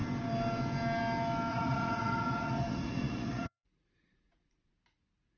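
CNC milling machine roughing the outer contour of a thick aluminium billet, with coolant spraying: a steady cutting noise with several held tones from the spindle and cutter. It cuts off abruptly a little under four seconds in, leaving near quiet with a few faint clicks of a computer mouse and keyboard.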